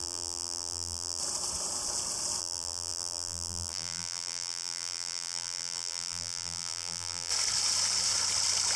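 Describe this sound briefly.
Radio-controlled model boat's electric motor and propeller running, a steady high hiss with a faint whine.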